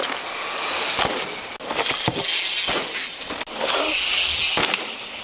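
Mountain bikes ridden on a loose dirt trail: tyres rolling and skidding over dirt and pine needles, with a few sharp knocks and abrupt cuts between shots.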